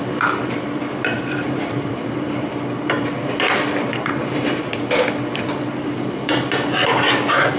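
Metal utensil scraping and clinking in a frying pan as rice is scooped out and served, in scattered short strokes with the loudest near the end.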